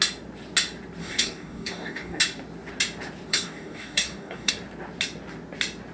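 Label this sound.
clicking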